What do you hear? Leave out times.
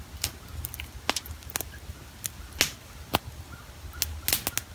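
Wood campfire crackling, with sharp, irregular snaps and pops.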